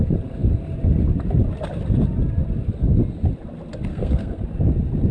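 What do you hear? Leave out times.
Choppy water slapping against a small boat's hull, with wind buffeting the microphone in an uneven, low rumble.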